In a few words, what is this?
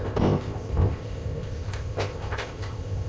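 cupboard door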